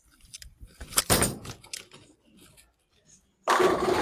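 A Virtual Energy Blackout bowling ball is thrown: it lands on the lane with a loud thud about a second in. Near the end it crashes into the pins, and the pins clatter as they scatter.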